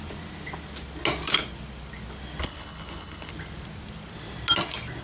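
A metal spoon clinking against the dishes as barbecue sauce is spooned over meatloaves in a muffin tin: two sharp clinks about a second in, a faint tick, then a quick cluster of clinks near the end.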